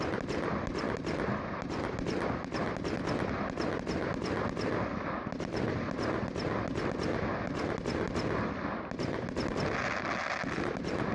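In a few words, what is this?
fireworks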